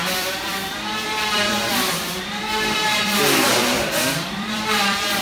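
A motor running steadily, its pitch dipping and rising again several times.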